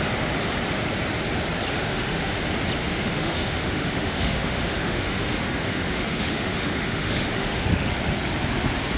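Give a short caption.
Steady rush of the Deschutes River's whitewater pouring over rocks, with a few faint high chirps.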